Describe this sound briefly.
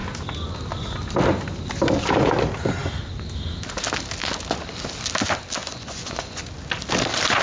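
A large stone rocked and rolled by hand over printing plates covered in crinkly plastic-like sheets.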